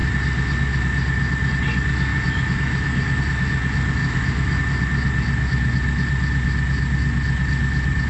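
Diesel engine of a Komatsu hydraulic excavator running steadily under load while it digs and swings a bucket of earth, a low drone with a thin steady high whine over it.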